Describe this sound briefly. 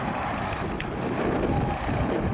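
Air-cooled flat-four engine of a 1969 Volkswagen Beetle driving away, heard as a steady rough noise with no clear pitch, mixed with wind buffeting the microphone.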